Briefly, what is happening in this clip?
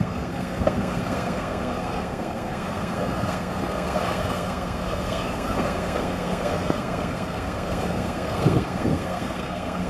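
Wind buffeting the microphone in gusts over the wash of small waves at the shoreline, with a steady low hum underneath from a large container ship's engines.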